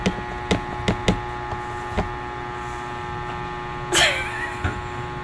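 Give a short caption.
A few light clicks and taps of makeup tools being handled over a steady electrical hum.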